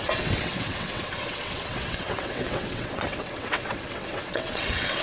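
Campfire burning under a pot of pork and beans: a steady hiss broken by a few sharp crackling pops, the hiss growing louder near the end.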